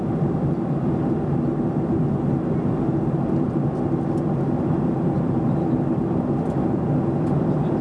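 Steady cabin noise of a Boeing 737-800 in flight at altitude, engine and airflow noise heard from a window seat behind the wing, with a low, even rumble and a faint hum.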